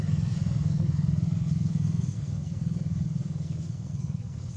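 An engine running with a steady low rumble, which eases off a little past two seconds in.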